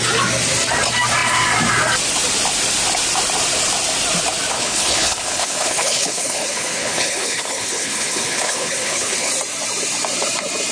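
Shrimp paste (bagoong alamang) sizzling in hot oil in a pan as it is stirred with a spatula: a steady hiss with light crackling. The sound cuts out for an instant near the end.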